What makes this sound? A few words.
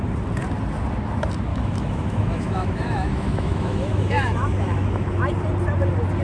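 road traffic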